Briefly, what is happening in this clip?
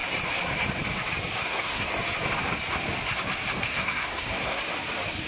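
High-pressure washer jet spraying water against a truck's front wheel, tyre and wheel arch: a loud, steady hiss with a high whine running through it.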